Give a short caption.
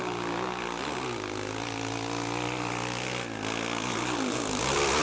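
Dirt bike engine running at steady revs.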